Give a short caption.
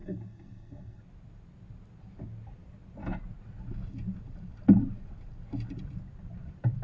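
Sounds aboard a small aluminum fishing boat on open water.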